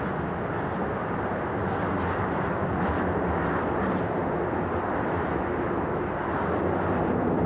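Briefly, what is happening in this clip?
Airbus A330's twin jet engines climbing out after takeoff.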